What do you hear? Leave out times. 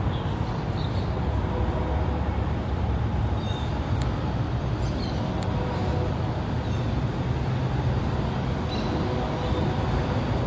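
Steady low rumble.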